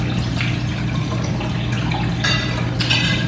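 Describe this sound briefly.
Close-up wet chewing and lip-smacking from someone eating a forkful of food, with a few short clicks of a fork on a plate, over a faint steady low hum.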